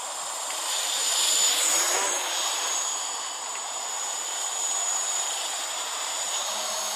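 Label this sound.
quadcopter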